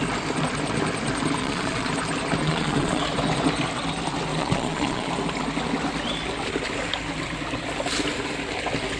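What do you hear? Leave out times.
Shallow stream rushing and splashing over rocks, a steady sound of running water.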